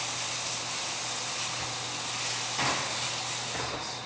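Food sizzling in a frying pan on the stove: a steady hiss over a low hum, its high part fading near the end. One soft knock about three seconds in.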